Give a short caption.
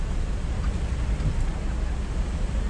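Steady low rumble of a Volvo B9R coach's diesel engine and road noise, heard from inside the driver's cabin.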